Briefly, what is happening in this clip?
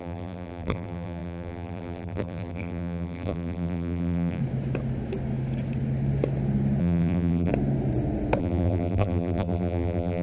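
Pickleball paddles striking a plastic ball in a rally.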